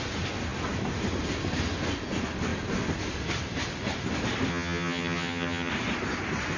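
A freight train's covered gondolas and covered hoppers rolling past at track speed: steady wheel-and-rail rumble with the clickety-clack of wheels over rail joints, and a higher hiss building in the second half.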